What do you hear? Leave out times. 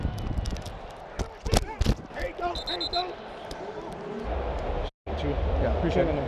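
Field sound picked up by a football player's body-worn microphone during play: sharp thumps and knocks on the mic as he moves.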